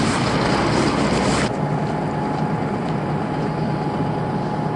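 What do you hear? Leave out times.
Large diesel vehicles idling, a steady hum under a constant whine.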